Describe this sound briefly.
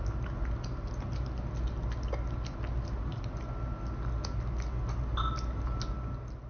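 A small dog eating wet canned food from a bowl: scattered small wet chewing and licking clicks over a steady low hum.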